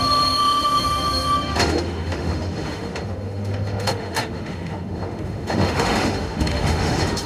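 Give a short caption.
Tram running on rails, heard from inside the driver's cab: a steady running rumble with wheels clattering and knocking over the track.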